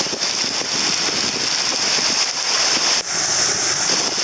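Strong wind buffeting the microphone over rough, choppy sea with waves and spray rushing past a sailboat's hull; the noise briefly drops about three seconds in.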